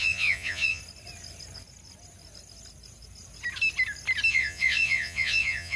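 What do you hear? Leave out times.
Female grey francolin calling.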